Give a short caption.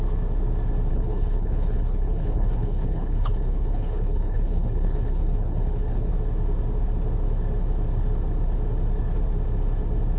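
Steady low hum of an idling semi-truck diesel engine, heard from inside the cab, with a few faint clicks and rustles from cleaning in the cab.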